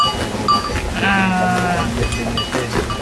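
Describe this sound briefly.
Sheep of a grazing flock bleating.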